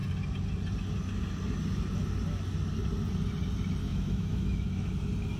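M18 Hellcat tank destroyer with its nine-cylinder radial engine running as it drives along and down into a trench: a loud, steady low drone.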